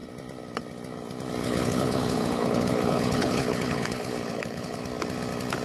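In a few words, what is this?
chainsaw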